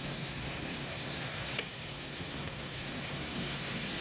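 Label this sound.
hiss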